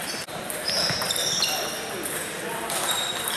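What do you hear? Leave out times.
Table tennis balls clicking against tables and paddles from the many tables in a busy gym hall, with voices carrying in the room.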